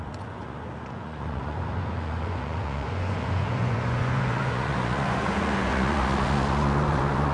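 Road traffic on a wet road, with the engine drone of an approaching Novabus LFS city bus slowly growing louder under the hiss of tyres.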